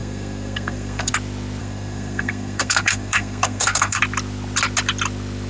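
Computer keyboard being typed on: a few scattered keystrokes, then a quicker run of key clicks from about halfway through.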